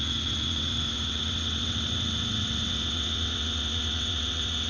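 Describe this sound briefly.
Tormach PCNC 770 CNC mill running its cycle.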